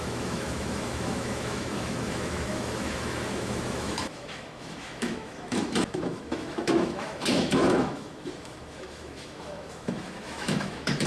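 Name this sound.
metal pans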